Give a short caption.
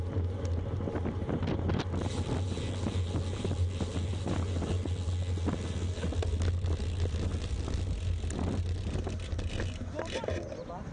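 Wind buffeting the microphone of a bike-mounted Garmin VIRB action camera, over a steady low rumble of road bike tyres and frame vibration on asphalt.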